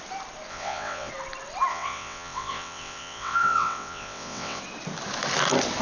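An animal's calls: a string of short whining cries that slide up and down in pitch, followed near the end by a brief loud burst of noise.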